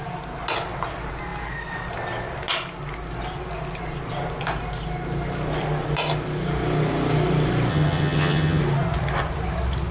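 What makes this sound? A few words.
spoon and pot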